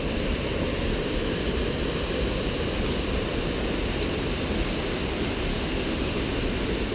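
River water rushing over rocky rapids and a small falls: a steady, even rush of white water, deep and unbroken.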